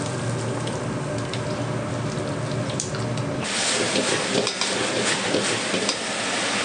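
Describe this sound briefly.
Hot oil bubbling in a wok as pork pieces deep-fry and a wire strainer stirs them, over a steady low hum.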